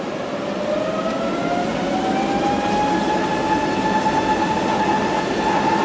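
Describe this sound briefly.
Airbus A320neo engines heard from inside the cabin spooling up for takeoff.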